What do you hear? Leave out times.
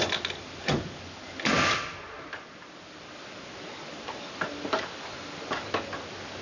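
Pneumatic nail gun firing into oak boards: four loud sharp shots, each with a short trailing hiss, spread among many lighter clicks and knocks from handling the tool and boards.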